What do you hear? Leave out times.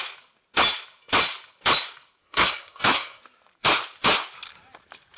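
Rapid semi-automatic pistol fire in a practical shooting stage: shots come in quick pairs and short strings, separated by brief pauses as the shooter moves between targets.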